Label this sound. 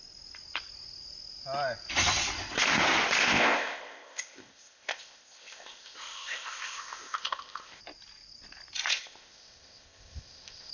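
shotgun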